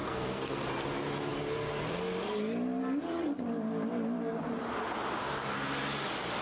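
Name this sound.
car engine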